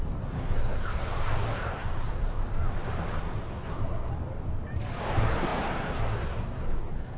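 Small ocean waves breaking and washing up the beach in repeated rising and falling swells, the biggest wash about five and a half seconds in. Wind rumbles low on the microphone underneath.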